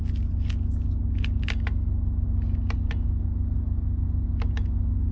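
Button clicks on a diesel heater's wall-mounted control panel, a string of short sharp clicks as it is set up. Under them runs a loud, steady low rumble.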